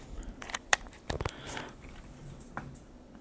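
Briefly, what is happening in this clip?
Small plastic dropper bottles being capped and handled: a string of sharp clicks and taps as a cap is twisted shut and bottles are picked up and set down.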